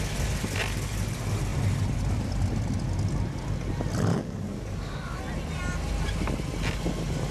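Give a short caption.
Classic car engines running at low speed as the cars roll slowly past one after another, with a crowd talking around them.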